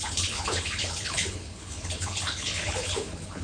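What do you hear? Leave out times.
Water running at a kitchen sink as dishes are washed, with many small clinks and splashes over a steady low hum.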